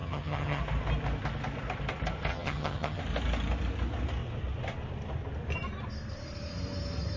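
Motor vehicle engine running amid street traffic noise, with a run of light clicks and taps from about one to four seconds in.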